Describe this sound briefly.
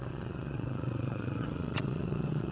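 Steady low hum of a running motor or engine.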